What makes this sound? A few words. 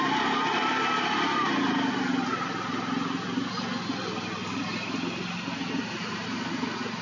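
traffic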